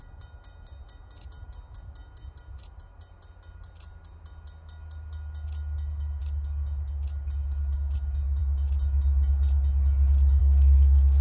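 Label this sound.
diesel locomotive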